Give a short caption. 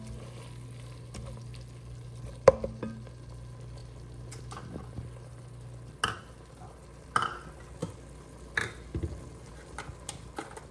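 A wooden spoon stirring browned sausage and tomato paste in an enamelled cast-iron Dutch oven, scraping and knocking irregularly against the pot, while the meat sizzles.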